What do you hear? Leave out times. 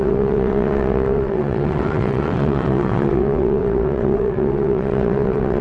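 Engine of a 1000cc dune buggy running under throttle as it drives over sand dunes.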